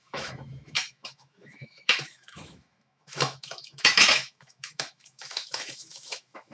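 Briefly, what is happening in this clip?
Hockey card packs being torn open by hand: quick, irregular bursts of crinkling and ripping wrappers, with sharp clicks and rustles as the card stacks are handled.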